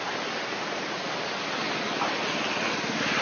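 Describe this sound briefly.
Outdoor ambience.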